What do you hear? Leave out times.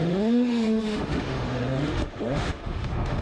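Dirt bike engine running hard, its pitch rising and falling with the throttle.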